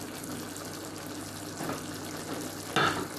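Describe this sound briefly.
Chicken and vegetables sizzling faintly in a pot.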